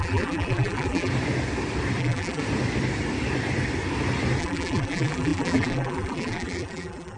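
An ES express passenger train running through the station at speed, a steady rush of wheel and rail noise with a low rumble that eases slightly near the end. It cuts off suddenly about seven seconds in, replaced by a quieter, duller rumble.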